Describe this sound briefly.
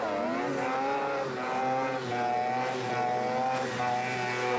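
Snowmobile engine held at high revs as the machine skims across open water toward the camera.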